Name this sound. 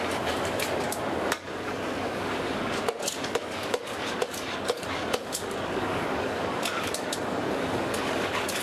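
knocks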